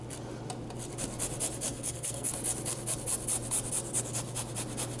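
A garlic clove being grated on a microplane rasp grater: quick, even scraping strokes, about five a second, starting about a second in.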